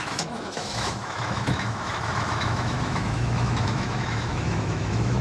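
Truck engine running with road noise as the truck drives; a steady low engine hum comes in about a second in.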